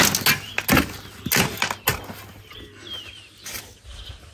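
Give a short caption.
Shovel and bucket knocks as soil and manure are loaded into plastic buckets.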